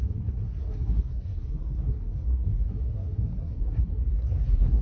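Steady low rumble of a car on the move, heard from inside its cabin, getting a little louder near the end.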